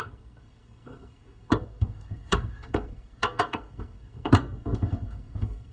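Irregular sharp clicks and knocks, bunched in quick runs of a few a second, from the jack bed-mount hardware being handled and tightened down.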